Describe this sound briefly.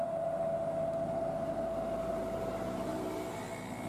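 Loaded diesel trucks labouring uphill with a steady whining note.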